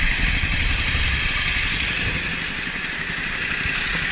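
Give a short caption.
Motorcycle being ridden, its engine running under a steady rush of wind noise on the microphone.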